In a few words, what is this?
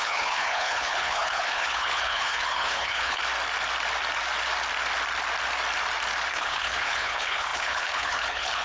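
audience applause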